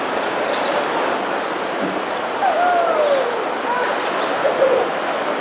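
Outdoor harbour ambience: a steady wash of water and wind noise, with a few faint, short whistled bird calls that bend up and down around the middle.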